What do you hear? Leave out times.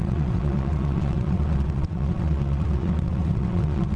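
Boeing 787 Dreamliner rolling along the runway at speed, heard from inside the flight deck: a steady, even low rumble of the ground roll.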